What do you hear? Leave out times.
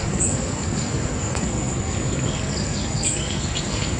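Outdoor ambience of small birds chirping here and there over a steady high-pitched tone and a low background rumble.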